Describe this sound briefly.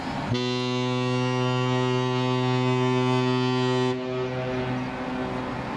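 Cruise ship's horn sounding two long, deep blasts.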